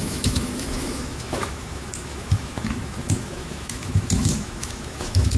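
A few faint, separate keystrokes on a computer keyboard: sparse typing with pauses between the taps.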